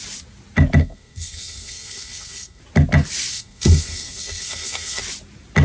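Foam blending brush tapped down onto an ink pad to load it with ink: four short bursts of soft taps, most in quick pairs, a second or two apart.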